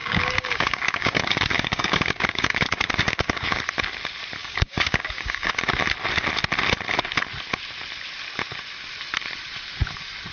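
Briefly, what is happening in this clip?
Loud, steady rushing and crackling from a speedskate's onboard camera, with many sharp clicks and knocks, likely skateboard wheels rolling on asphalt with wind on the microphone.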